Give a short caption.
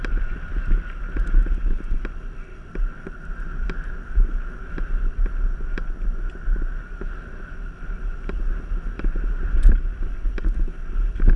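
Wind buffeting a bike-mounted action camera's microphone, over the rumble of mountain bike tyres on a dirt singletrack and a steady rattle of clicks and knocks from the bike over rough ground.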